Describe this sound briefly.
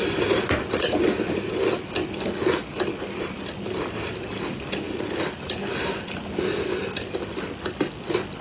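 A person chewing a mouthful of crunchy Post Sour Patch Kids cereal close to the microphone.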